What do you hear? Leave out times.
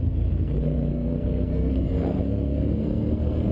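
Ducati Monster 800's air-cooled L-twin engine running while riding in traffic.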